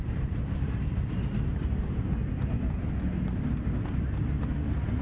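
Railway yard ambience: a steady low rumble with scattered clattering and faint, indistinct voices.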